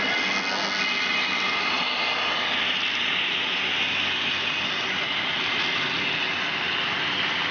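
A model freight train rolling past right beside the track: a steady rushing clatter of many small metal wheels on the rails. Thin whining tones are heard at the start as the locomotives go by, and a faint whine rises slightly near the end.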